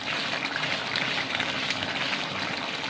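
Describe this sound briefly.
Watery chicken-and-tomato curry bubbling steadily in a kadai on the stove as it cooks down to dry off its water. It starts just after a momentary cut-out.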